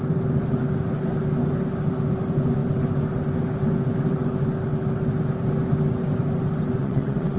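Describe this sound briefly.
Steady background hum with a constant tone running through it and an even hiss, unchanging throughout.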